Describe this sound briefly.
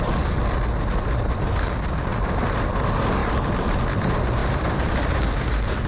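Steady, loud wind rush and low rumble of riding a road bicycle at speed, with wind buffeting the microphone.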